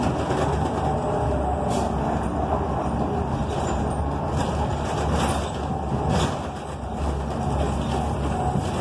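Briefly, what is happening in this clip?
Inside the cabin of a moving 2008 NABI 45C transit bus: its Cummins Westport ISL G natural-gas engine and Allison B400R automatic transmission are pulling under acceleration.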